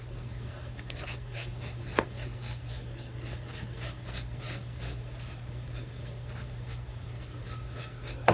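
Paintbrush stroking coloring-book paper, laying on ink in faint, short brushing strokes about two to three a second. Two soft knocks near the end.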